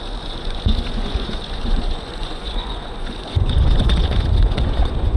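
Wind buffeting the microphone of a camera on a moving bicycle, with road rumble, a single knock about half a second in and a few light rattles; the wind noise grows clearly louder about two-thirds of the way through.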